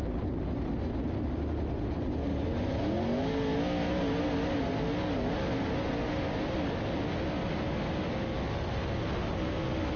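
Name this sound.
race car engine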